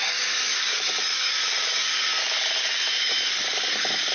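Ryobi cordless drill used as a makeshift mixer, switched on at the start and running steadily at speed with a high motor whine. It is driving a beater shaft through icing ingredients in a glass mixing bowl.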